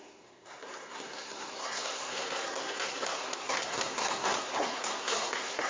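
Audience applauding, starting just under half a second in and growing louder, after the last acoustic guitar chord has faded away.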